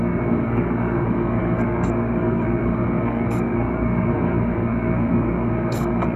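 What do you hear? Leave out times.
Steady electrical hum made of several fixed tones, unchanging throughout, with faint sharp clicks scattered through it.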